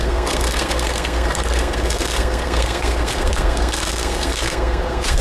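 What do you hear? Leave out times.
Plastic poly mailer envelope crinkling and crackling as it is handled and torn open by hand.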